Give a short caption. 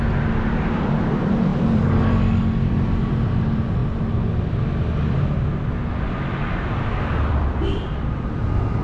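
Road traffic: cars, minivans and motorbikes passing on a wet street, over a steady low rumble, with several vehicles swelling louder as they go by.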